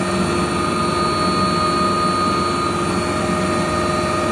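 Passenger helicopter in flight, heard from inside the cabin: a loud, steady drone of engine and rotors with a constant whine running through it.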